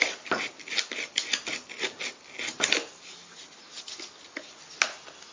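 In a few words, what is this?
knife cutting plastic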